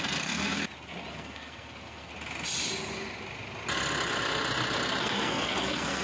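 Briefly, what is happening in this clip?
Diesel engine of a John Deere 595D wheeled excavator running steadily as it digs and dumps soil, with a few sharp knocks.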